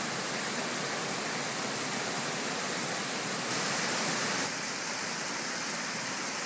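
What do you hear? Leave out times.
Waterfall water rushing and splashing over rocks and a stepped stone weir.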